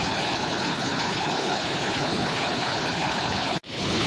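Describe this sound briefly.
Water of a rocky waterfall cascade rushing in a steady noise.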